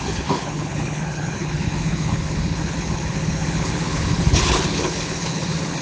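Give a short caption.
Heavy dump truck running.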